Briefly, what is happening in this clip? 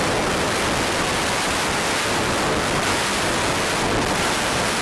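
Steady rushing wind noise over the onboard camera microphone of an RC model plane in flight, with a faint steady hum from its motor and propeller underneath.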